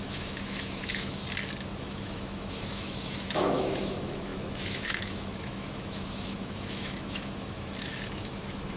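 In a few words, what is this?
spray paint can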